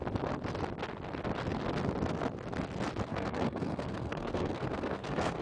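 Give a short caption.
Widebody jet airliner's engines at takeoff power, heard from behind: a loud, steady rushing noise from the jet blast, with gusts buffeting the microphone.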